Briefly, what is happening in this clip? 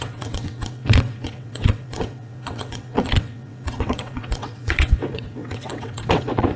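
Computer keyboard keys and mouse buttons clicking at an irregular pace.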